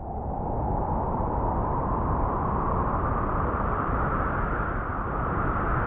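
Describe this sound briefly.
Howling wind.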